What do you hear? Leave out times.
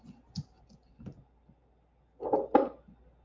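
A handheld Doppler ultrasound unit's speaker giving short irregular bursts of noise, some in close pairs, as its probe is handled before gel is applied, so no clear pulse signal yet.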